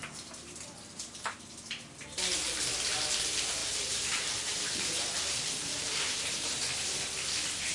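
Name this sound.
running water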